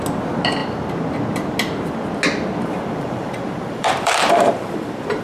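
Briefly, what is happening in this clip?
Light metallic clicks and clinks of hand tools and parts against the lathe's steel motor bracket, some with a brief ring.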